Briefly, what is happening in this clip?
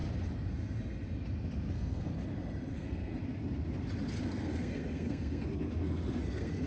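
Double-stack intermodal freight train's well cars rolling past close by: a loud, steady sound of steel wheels on rail, with the noise mostly low and a few brighter, higher stretches along the way.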